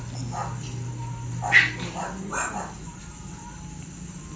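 Dogs giving short yips and whimpers: several separate cries, the loudest about two seconds in. A low steady hum underneath stops at about the same point.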